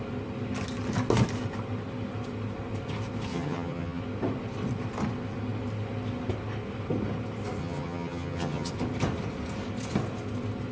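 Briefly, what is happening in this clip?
Split logs knocking against each other and the firebox walls as they are stacked into a wood-fired boiler. Scattered wooden knocks.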